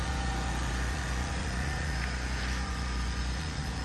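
Diesel engine of heavy earthmoving machinery, an excavator and wheel loader, running with a steady low drone.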